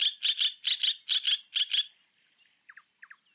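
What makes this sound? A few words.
songbird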